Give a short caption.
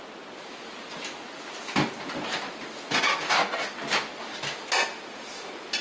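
Mostly near silence, broken by a few faint, scattered clicks and knocks.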